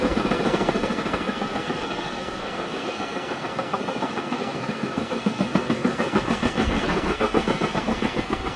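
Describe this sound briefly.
A long freight train's container flat wagons rolling past at speed, their wheels clacking rhythmically over rail joints.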